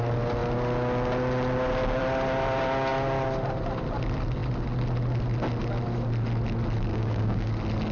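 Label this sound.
car engine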